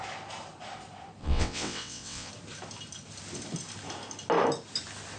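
A glass or cup being handled in a small room: a low thud about a second in, light clinks, then a sharp knock of the glass set down on a table near the end.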